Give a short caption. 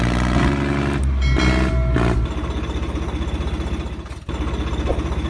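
An engine running and revving up and down, mixed with a voice and repeated short, sharp sounds.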